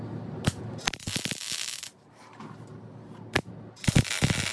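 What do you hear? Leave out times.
Welding gun laying short welds on sheet-steel body panel.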